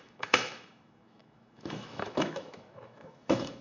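Hard-shell carry-on suitcase being handled on a tabletop: sharp knocks as the lid is shut, a cluster of smaller clicks and rattles, then a heavier thud about three and a half seconds in as the case is stood upright on its wheels.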